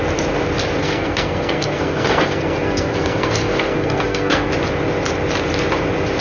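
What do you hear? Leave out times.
Steady low hum of room tone with scattered soft clicks and rustles, as of Bible pages being turned to look up a passage.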